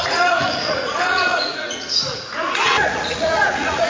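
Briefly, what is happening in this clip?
Live basketball game sound in a large indoor gym: a ball bouncing on the hardwood court, with players and spectators calling out.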